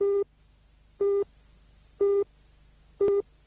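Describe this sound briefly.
Countdown leader beeps on a broadcast news videotape.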